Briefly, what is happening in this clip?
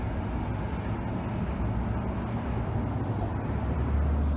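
Engine and road noise from inside a moving bus: a steady low drone with rumbling tyre noise.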